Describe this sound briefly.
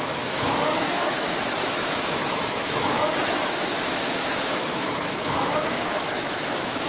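Concept2 indoor rower's air flywheel whooshing as it is rowed steadily.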